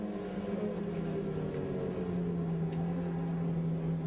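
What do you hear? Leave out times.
Toyota AE86's four-cylinder engine heard from inside the cabin, driven hard on track: the engine note climbs and falls over and over as it revs up through the gears and drops back for corners.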